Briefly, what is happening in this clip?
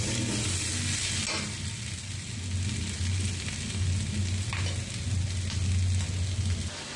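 Potatoes and ivy gourd sizzling as they stir-fry in a steel kadhai, with frequent clicks and scrapes of the spatula against the pan.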